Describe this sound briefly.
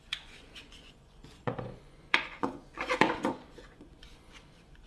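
Opened plastic housing of a Renault Laguna II accelerator pedal handled on a wooden desk: soft scattered clicks and rubbing.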